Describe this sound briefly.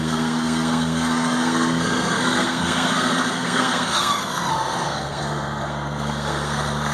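Caterpillar 3406E diesel, tuned to 650 hp, running hard in a truck, heard from inside the cab.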